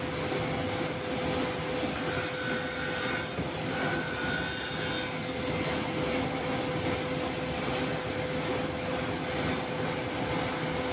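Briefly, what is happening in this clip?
ECT-86A automatic double-end cutting and milling machine with tank-track feed running under a steady hum with a constant mid-pitched tone, as panels pass through its saw and milling heads.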